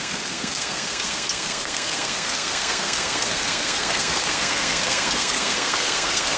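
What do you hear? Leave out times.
Heavy rain falling steadily and growing slowly louder.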